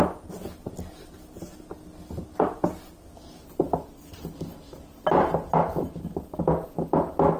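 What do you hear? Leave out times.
Hands kneading a soft flour-and-water dough in a glass bowl.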